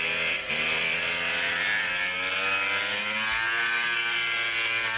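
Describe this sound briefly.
Two-stroke racing snowmobile engines running hard, their pitch rising and falling again and again as the throttle is opened and let off.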